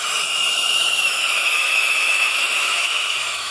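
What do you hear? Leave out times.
Cordless drill boring a pocket hole through a Trend pocket-hole jig into a timber upright.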